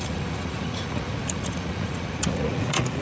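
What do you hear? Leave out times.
Scattered light clicks and taps at uneven intervals.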